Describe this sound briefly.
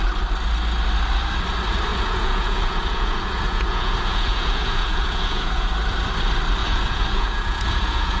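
Go-kart engine running under load as the kart races through corners.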